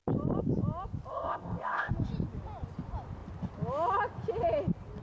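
Several people's voices calling out and whooping, overlapping short cries that rise and fall in pitch, with no clear words.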